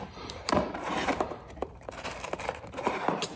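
Rigid plastic card holders clicking and rustling against each other as a stack of cased baseball cards is pulled from a box, with one sharper click about half a second in.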